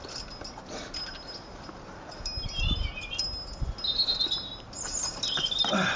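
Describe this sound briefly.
Birds chirping in short high bursts, with light metallic clinks that fit the karabiners and quickdraws hanging on a climbing harness.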